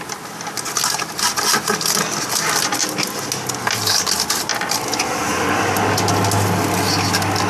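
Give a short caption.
Small clicks, taps and crinkles of adhesive tape and a cardboard toilet-paper tube being handled by hand.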